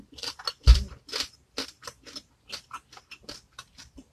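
Close-miked chewing of a mouthful of spicy boiled seafood: wet smacks and small crunchy clicks at an irregular pace, with one louder thump about a second in.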